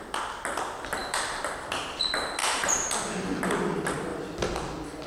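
Table tennis ball clicking off the bats and the table in a rally, a faint run of sharp ticks about two to three a second at uneven spacing.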